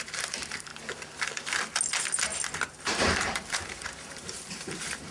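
A cat eating dry kibble from a bowl: irregular crisp crunches and clicks of kibble against the bowl, with a louder bump about three seconds in.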